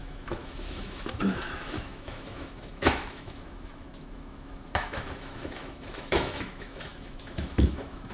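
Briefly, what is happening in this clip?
Cardboard shipping box being opened by hand: irregular sharp knocks and clicks of the cardboard being handled, with scraping at the packing tape along the top seam.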